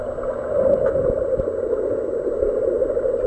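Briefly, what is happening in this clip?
Underwater swimming-pool ambience picked up by a submerged camera: a steady, muffled rushing noise, with a few faint clicks here and there.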